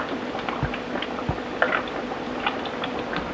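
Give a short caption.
Fish cakes deep-frying in a pot of hot oil: a steady bubbling hiss with scattered crackles and pops throughout.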